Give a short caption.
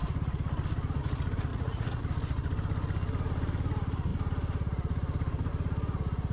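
Royal Enfield Classic 350's single-cylinder engine running steadily as the motorcycle is ridden over a stony track, with scattered clicks and knocks from the rocks and the bike.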